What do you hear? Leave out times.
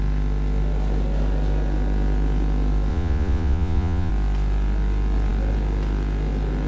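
Steady electrical mains hum with a buzz of many overtones, over a bed of hiss.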